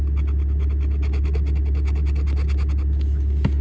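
A coin scraping the latex coating off a scratch-off lottery ticket in quick, even strokes, stopping about three seconds in. A single sharp click follows near the end, over a steady low hum.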